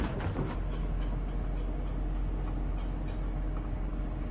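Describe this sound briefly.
Tractor towing a sailboat on its haul-out cradle up the beach.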